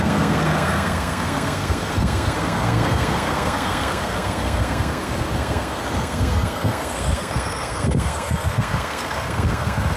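A lorry's diesel engine running as it pulls up behind queued cars, over a steady murmur of road traffic. Gusts of wind buffet the microphone in uneven low thuds, the strongest about seven and a half seconds in.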